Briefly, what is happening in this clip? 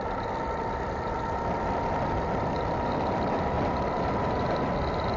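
Go-kart engine running continuously under way, its pitch rising and falling gently as the kart speeds up and slows through the corners.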